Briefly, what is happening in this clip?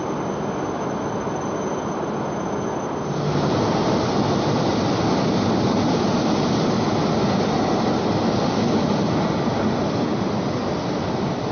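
Steady low running noise of a train at a station platform.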